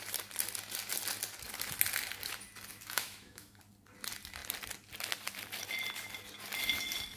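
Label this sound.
snack bag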